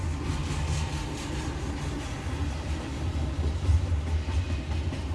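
BNSF freight train of double-stack container cars rolling past a grade crossing, heard from inside a car: a steady low rumble with faint clicks from the wheels.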